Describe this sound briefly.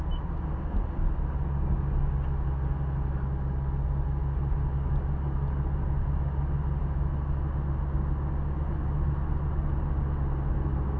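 Car driving, heard from inside the cabin.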